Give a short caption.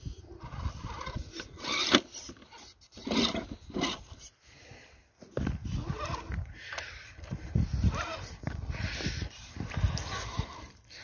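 Radio-controlled rock crawlers' electric motors and geared drivetrains running in irregular bursts during a rope recovery, with tyres and chassis scraping over rock and short quiet pauses between pushes.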